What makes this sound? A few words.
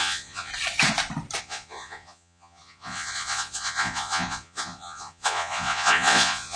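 plastic packaging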